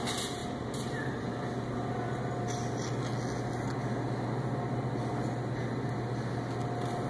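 Steady low hum and rumble of a supermarket interior, with a faint tone that comes and goes and a few light clicks.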